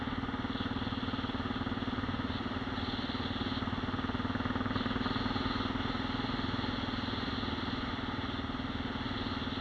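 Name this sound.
motorcycle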